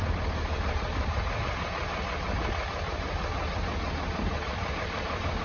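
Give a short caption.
Scania 93M's six-cylinder diesel engine idling steadily while it drives the rollback bed's hydraulics.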